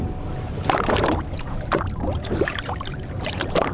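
Sea water sloshing against the side of a boat as a small fish is lowered into it by hand and released, with a steady low wind rumble on the microphone.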